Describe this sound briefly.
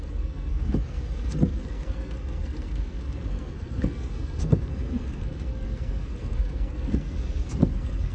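Steady road and engine rumble of a car driving in the rain.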